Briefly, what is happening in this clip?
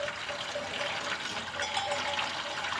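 Water from an outdoor tap running through a metal pipe into an aluminium basin of water, a steady splashing pour. The flow starts abruptly as the tap is opened.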